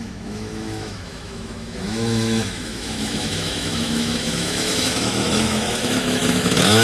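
Small pit bike's engine revving in a few short rises and falls of pitch, then getting much louder about six and a half seconds in and holding a steady note.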